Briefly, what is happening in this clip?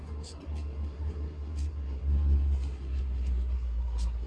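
Stray cats eating wet food from paper plates.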